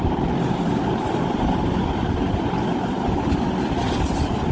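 Steady low rumbling background noise, with faint rustling and a few soft crackles near the end as a square of paper is folded and creased by hand.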